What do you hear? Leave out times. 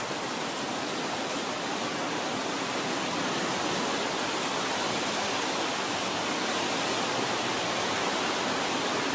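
Rain falling steadily.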